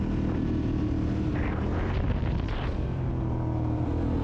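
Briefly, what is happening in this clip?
Honda Transalp 750's parallel-twin engine running under way, its pitch rising and falling with the throttle, over a steady rush of wind and tyre noise, with a few short knocks.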